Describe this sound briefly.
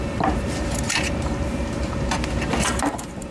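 Metal hand tool clicking, scraping and clinking against the small metal ink-line fittings of a direct-to-garment printer head while tight ink lines are pried off. The taps are irregular, some with a short ring.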